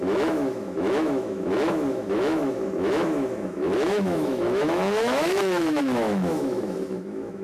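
Kawasaki ZX25R's 249 cc inline-four engine revved through a freshly fitted Arrow Pro-Race titanium slip-on exhaust. It gives a string of quick throttle blips, about one every 0.7 seconds, then one longer rev that rises and falls. It settles back to idle near the end.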